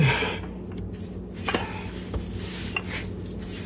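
Wooden rolling pin rolling bread dough out on a floured counter: faint soft rubbing, with a couple of light ticks, the sharpest about three seconds in.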